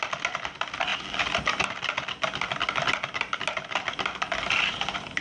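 Hand whisk beating thick sour cream and condensed milk in a large pan: rapid, irregular clicking and scraping of the whisk against the pan, about five strokes a second, easing off near the end.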